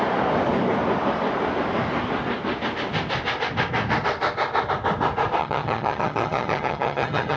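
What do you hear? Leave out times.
Narrow-gauge steam locomotive working with its train: loud steam hiss over a steady rhythmic beat.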